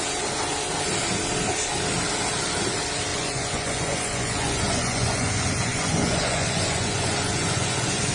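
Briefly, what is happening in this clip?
Pressure washer running steadily, a constant hiss of the water jet over the humming motor and pump, spraying the SUV's wheel arch and wheel.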